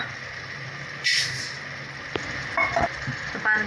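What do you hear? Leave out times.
Mushroom masala sizzling in a metal pot while it is stirred, the spoon clinking and scraping against the pot.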